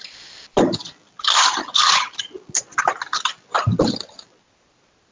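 Irregular close-up rustling and crackling noises with two dull thumps, about one second and four seconds in, the loudest rustle coming about two seconds in.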